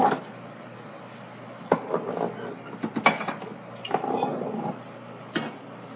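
Kitchen clatter: dishes, pans and utensils clinking and knocking, with a few sharp clicks scattered through.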